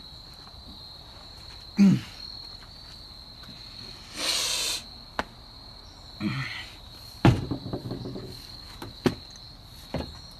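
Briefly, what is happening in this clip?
A man making a few short strained throat noises: falling grunts, a breathy huff and a sharper cough-like burst, as he tries to force down a live fish stuck in his throat. A steady high-pitched insect drone runs underneath.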